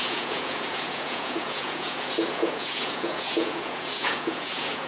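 Marker pen rubbing and scratching across a whiteboard in a series of short strokes as words are written.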